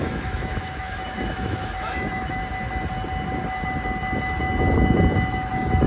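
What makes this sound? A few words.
crossing bell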